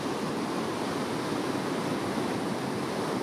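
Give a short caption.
Ocean surf: waves breaking and washing in, a steady rushing noise without pause.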